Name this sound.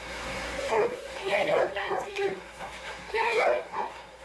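vacuum cleaner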